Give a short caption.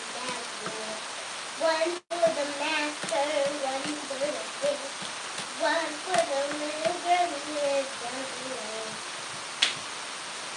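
A woman singing a tune softly to herself, in long held notes that glide from pitch to pitch.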